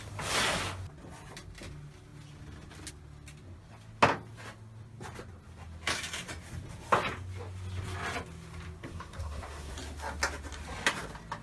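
Bicycles being shoved and stacked tightly together: scattered knocks, clicks and rattles of frames and parts, with a brief rustle half a second in and a sharp knock about three and a half seconds in. A steady low hum runs underneath.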